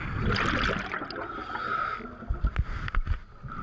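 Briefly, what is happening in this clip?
Scuba diver breathing through a regulator underwater.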